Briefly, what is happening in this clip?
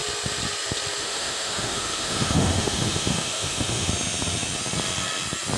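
Electric angle grinder running, its disc grinding against a brass wall-mixer connector fitting.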